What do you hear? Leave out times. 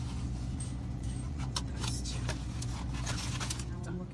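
Plastic egg cartons being handled and opened, with many irregular clicks and knocks, over a steady low hum.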